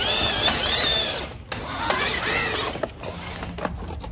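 Electric core drill motor whining under load as the bit cuts through a brick wall, its pitch rising and falling as the load changes. It eases off about one and a half seconds in, picks up again, and drops away around three seconds in.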